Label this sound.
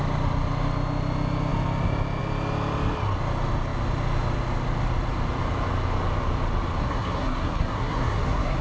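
motorcycle engine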